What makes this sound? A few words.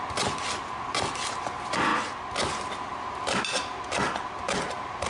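food preparation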